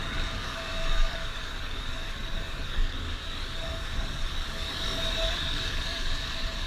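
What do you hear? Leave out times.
Motorcycle on the move in traffic: steady wind rush and road noise on the camera microphone over the running engine, with a faint thin whine coming and going.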